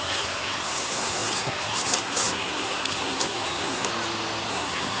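Steady rushing noise of river water with a low hum underneath. In the middle, a faint engine drone rises and then falls in pitch.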